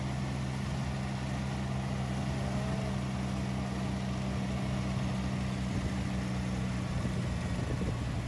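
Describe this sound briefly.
Yanmar CA300S rice combine harvester running steadily as it harvests, its diesel engine and threshing machinery giving a continuous hum.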